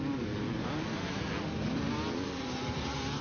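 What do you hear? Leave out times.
Pre-1990 vintage motocross motorcycles on a dirt track, their engines revving, the pitch rising and falling as the riders work the throttle through the course.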